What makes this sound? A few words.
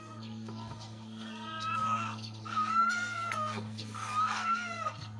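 chicken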